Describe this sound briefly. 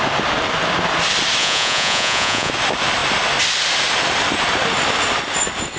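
Busy city street traffic: buses, vans and cars passing close by, a steady noise of engines and tyres on the road.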